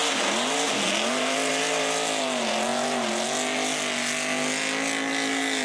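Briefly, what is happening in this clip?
Lifted mud-bog truck on tractor tires running its engine hard through a deep mud pit. Its revs rise and fall over and over as the tires churn.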